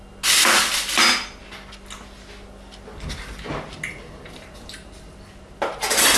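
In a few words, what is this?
cutlery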